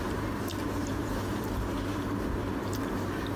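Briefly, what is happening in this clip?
Close-miked chewing of udon noodles and wakame seaweed, with scattered wet mouth clicks and bites over a steady low hum.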